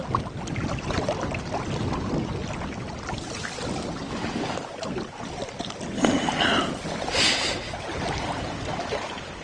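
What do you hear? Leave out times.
Small waves lapping and sloshing against a rocky shoreline at the water's edge, steady throughout.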